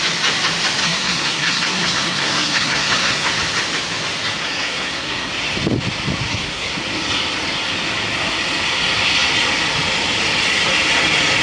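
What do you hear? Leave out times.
Steam locomotives at a station platform.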